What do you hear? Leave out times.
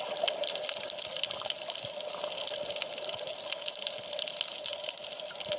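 Water sloshing around a half-submerged camera housing, with a steady, dense crackle of tiny clicks.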